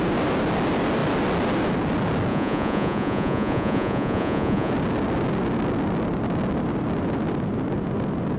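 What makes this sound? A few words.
motorcycle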